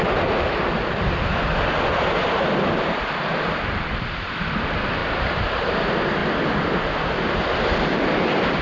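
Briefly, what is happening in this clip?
Wind rushing and buffeting the microphone in uneven gusts.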